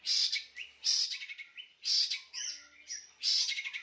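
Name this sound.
shrike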